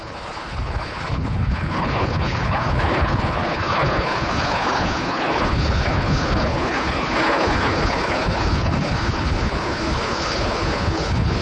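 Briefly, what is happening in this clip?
Boeing 737-800 airliner's CFM56 jet engines running steadily as it rolls out after landing, with a steady hum over a wide rushing noise. Strong gusts of wind rumble unevenly on the microphone.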